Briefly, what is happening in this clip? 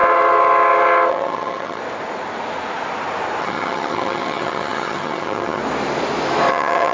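Amtrak GE P42DC locomotive's multi-tone air horn blowing the grade-crossing signal: long, long, short, long.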